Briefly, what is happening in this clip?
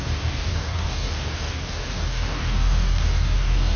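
Steady rain with thunder.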